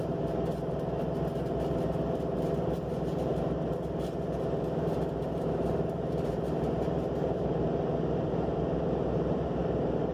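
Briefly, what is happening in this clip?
Stick welding with an E6013 electrode on steel plate: the steady hiss and crackle of the arc over a constant machine hum.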